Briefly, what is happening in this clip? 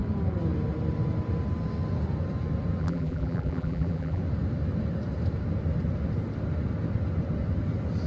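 Steady rushing noise inside an Airbus A380's cabin during descent, from airflow and engines.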